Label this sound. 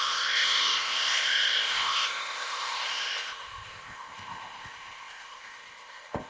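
circular saw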